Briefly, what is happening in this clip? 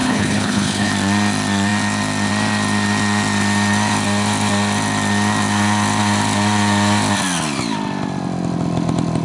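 Small 78.5 cc (3.5 hp) petrol engine of a mini foldable garden tiller running at high speed as its rotary tines cut through weedy soil.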